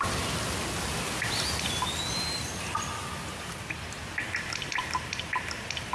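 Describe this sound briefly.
Steady rain falling.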